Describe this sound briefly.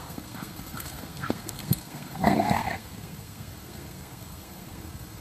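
A German Shepherd and a German Shepherd mix play-fighting.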